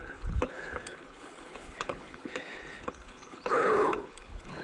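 Mountain bike rattling and clicking irregularly as it rolls over a rough grass path, with one loud exhale from the rider about three and a half seconds in, a sign of the effort of the ride.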